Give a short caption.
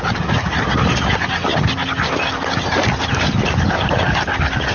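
A dog panting, with footsteps on a gravelly dirt track, growing gradually fainter.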